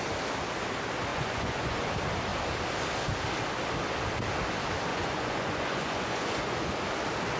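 Sea surf washing against a rocky shore in a steady rush, with a few soft low thumps.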